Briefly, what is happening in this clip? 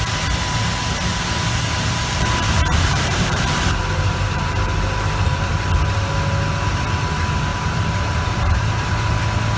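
Frankfurt Airport SkyLine people mover running along its elevated guideway, heard from inside the car: a steady low running rumble with a thin, steady high whine.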